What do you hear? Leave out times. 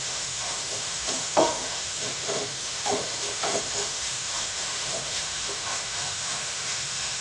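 Wooden spoon stirring flour into caramelized onions in a hot enamelled cast-iron pot, making a roux: irregular scraping strokes of the spoon over a soft, steady sizzle.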